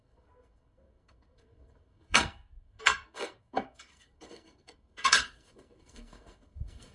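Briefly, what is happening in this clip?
Ceramic floor tiles clacking and scraping against each other and the floor as they are handled and set in place, with a manual rail tile cutter worked on a tile. Sharp irregular knocks come and go, with a couple of longer scratchy scrapes.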